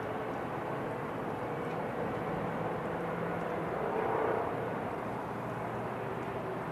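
Steady distant city traffic rumble heard from high above the streets, swelling briefly about four seconds in as something louder passes.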